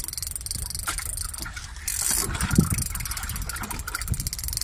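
Fishing boat's engine running steadily, with wind on the microphone.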